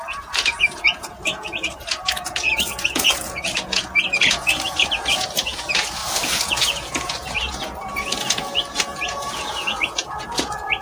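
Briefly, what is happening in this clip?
A flock of young broiler chicks peeping constantly.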